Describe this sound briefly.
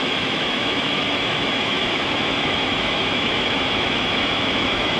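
Automatic car wash gantry working over the car, heard from inside the cabin.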